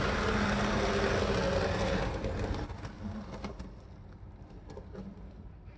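Z scale AZL GP9 locomotive's tiny electric motor whirring as it runs along the track. The whir drops off sharply between one and a half and two and a half seconds in, and a few light clicks follow as it eases up to the cars.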